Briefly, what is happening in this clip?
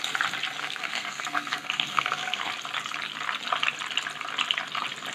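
Chicken-65-marinated chicken pieces sizzling in hot sunflower oil in a kadai, a steady hiss with many small crackles, as the fried pieces are lifted out with a wire skimmer.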